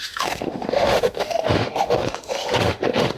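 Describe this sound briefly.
Ice being bitten and chewed close to the microphone: a dense, continuous run of crisp crunches and crackles as the ice breaks up in the mouth.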